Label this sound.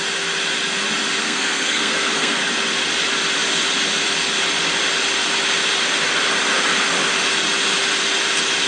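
hot air station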